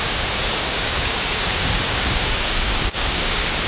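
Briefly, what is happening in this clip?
Thompson Falls, a high waterfall, plunging into its pool: a loud, steady rush of falling water with an uneven low rumble underneath.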